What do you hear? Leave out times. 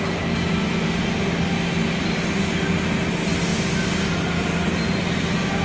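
Steady machine hum from a running CNC lathe cell while a robot arm loads and unloads parts.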